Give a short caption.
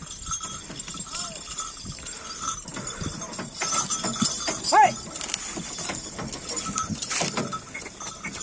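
Ongole bullocks hauling a heavily loaded cart over field stubble: scattered hoof steps and knocks and rattles from the cart.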